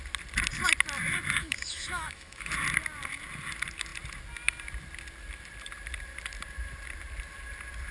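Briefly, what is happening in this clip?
Skis sliding over snow, heard through a GoPro carried on the run: a steady low rumbling hiss broken by frequent small clicks.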